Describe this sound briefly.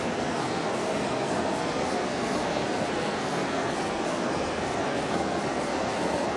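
River in flood: fast brown floodwater rushing with a steady, even noise.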